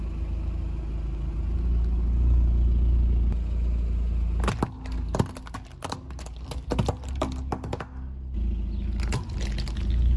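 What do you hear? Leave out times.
Car engine running low and slow while the tyres roll over and crush objects, giving clusters of sharp cracking and crunching.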